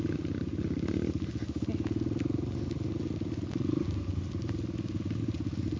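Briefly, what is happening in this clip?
Small single-cylinder trail motorcycle engine running at steady low revs while riding, loud and close from the camera's own bike.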